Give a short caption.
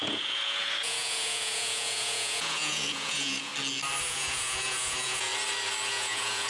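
Handheld angle grinder with an abrasive disc grinding a forged steel spear head clamped in a vise. There is a continuous harsh grinding hiss, and the motor's whine wavers as the disc bears on the steel. It breaks off and restarts several times, in separate passes.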